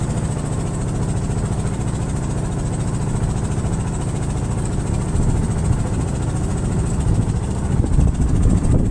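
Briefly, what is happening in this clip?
Engine aboard a lift-net fishing boat running steadily, a constant low drone.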